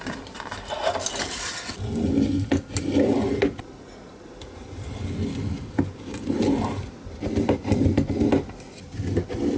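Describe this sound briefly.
Craft knife cutting printed card along a steel ruler, in irregular scraping strokes, with paper rustling and several sharp taps and clicks as the ruler and card are handled.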